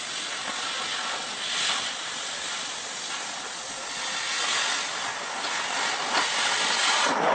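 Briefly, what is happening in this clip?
Oxy-fuel cutting torch hissing steadily as it burns through a steel plate.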